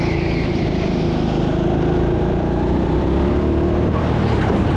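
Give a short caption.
Rental Biz go-kart's engine running steadily as heard from the driver's seat, its pitch rising and falling a little through the corners.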